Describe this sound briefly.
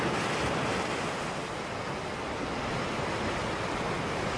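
Ocean surf.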